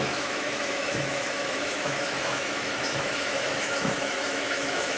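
Toilet tank refilling after a half flush: a steady hiss of water running into the tank and bowl.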